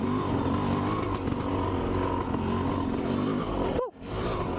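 Yamaha YZ250 single-cylinder two-stroke dirt bike engine running on the throttle along a woodland trail. Its pitch falls sharply about four seconds in, with a brief dip in loudness, before it picks up again.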